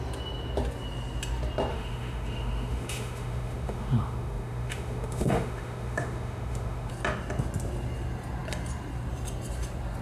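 Scattered small clicks and clinks of craft wire and small pliers being handled as wire is wrapped around a wooden spatula handle, with one sharper knock a little past halfway.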